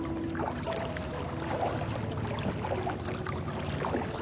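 Kayak paddle strokes on calm lake water: the paddle blades dip and pull, with irregular small splashes and water dripping off the blades between strokes.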